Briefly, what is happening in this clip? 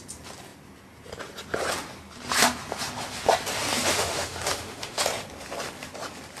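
Plastic-wrapped diamond-painting canvas rustling and crinkling as it is unrolled and pressed flat by hand.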